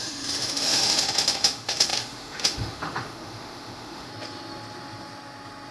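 A fast run of small clicks and rustling for about a second and a half, followed by a few separate sharp clicks, over a faint steady hum.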